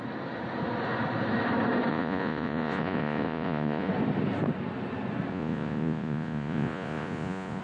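Airbus A380's four jet engines running as the airliner passes overhead: a broad, steady roar that swells to its loudest about one and a half seconds in, then fades slowly.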